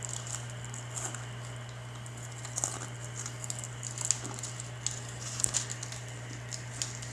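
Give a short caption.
Crinkling and crunching from handling crackers and their wrapping.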